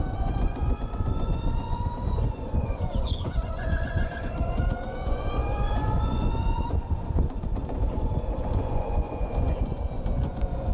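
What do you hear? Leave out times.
Electric go-kart's motor whining as it laps, the pitch rising and falling with speed over a constant low rumble and rattle of the kart on the track.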